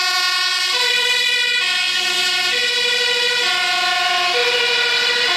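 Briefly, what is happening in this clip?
A fire engine's engine running as it pulls out.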